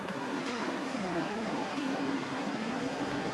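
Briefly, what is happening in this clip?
R62A subway train standing at the platform with its doors open, its onboard equipment giving a steady hum and hiss.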